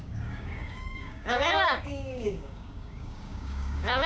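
Amazon parrot giving one loud, drawn-out call about one and a half seconds in, a cry that rises and falls like the "mama" it has been repeating, trailing off in a falling note.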